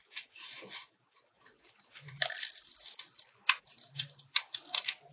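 Scissors cutting through a folded green craft sheet: a series of short, crunchy snips, with several sharp clicks of the blades in the second half.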